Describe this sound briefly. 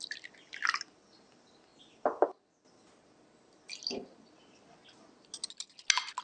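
Eggs being cracked on the rim of a glass mixing bowl, a string of separate sharp taps and knocks.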